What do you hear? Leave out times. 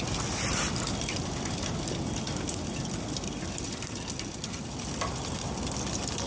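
Charcoal fire burning in a grill.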